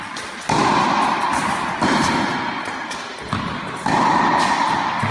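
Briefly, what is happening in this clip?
Tennis rally.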